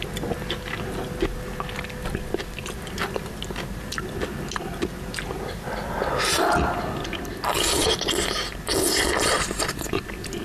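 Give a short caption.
A person eating seblak: wet chewing and biting with small clicks throughout.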